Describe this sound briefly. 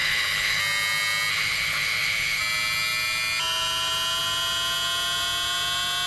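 Siemens SIBAS 32 IGBT VVVF traction inverter of a Class 333 EMU picked up electromagnetically by a telephone pickup coil, without acoustic sound, while the train accelerates. It opens with a steady carrier whine under one rising tone.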